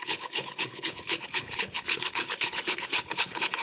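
A carrot being pushed quickly back and forth across a plastic vegetable grater-slicer, a fast even run of scraping strokes.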